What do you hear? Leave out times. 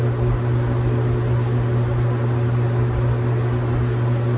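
A steady mechanical hum, like a small motor running, with a faint hiss over it and irregular low bumps throughout.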